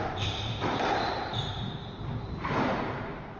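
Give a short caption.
Squash rally.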